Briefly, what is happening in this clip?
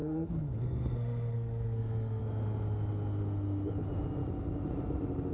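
BMW K1200S inline-four motorcycle engine heard from the rider's seat, running steadily at road speed with its pitch drifting.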